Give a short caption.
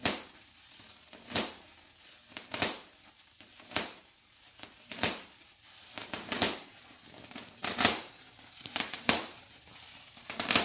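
Jacob's ladder arc, fed by a homemade high-voltage ZVS driver, buzzing and crackling as it climbs the rods.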